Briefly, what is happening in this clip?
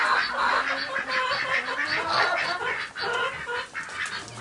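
Chickens clucking and a rooster crowing several times.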